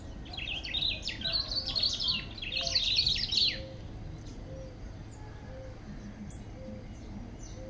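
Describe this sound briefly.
Bico-de-pimenta (black-throated grosbeak) singing.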